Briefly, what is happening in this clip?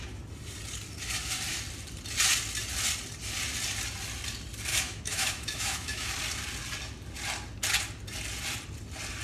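Wheaties flakes poured from the cardboard box into a plastic measuring cup and tipped into a stainless steel saucepan, a dry rustling rush in several pours.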